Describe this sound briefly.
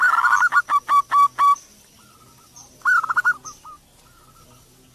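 Zebra dove (perkutut) cooing: about seven phrases of quick, rolling staccato notes with short pauses between.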